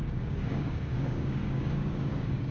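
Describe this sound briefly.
A UTV's engine running steadily while driving along a dirt trail, heard from on board. Its low note holds an even pitch with only slight rises and falls.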